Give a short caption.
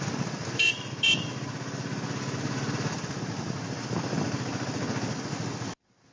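Royal Enfield Thunderbird 350's single-cylinder engine running steadily under way, under heavy road and wind noise.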